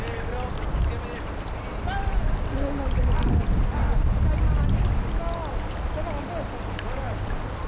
20211010 RiuBesòsGespaPontStaColoma Traffic Humans Voices Noisy Complex
Urban Ambience Recording at Besòs River by Santa Coloma bridge, grass field with teenagers playing, Barcelona, October 2021. Using a Zoom H-1 Recorder.
Complex, Humans, Noisy, Traffic, Voices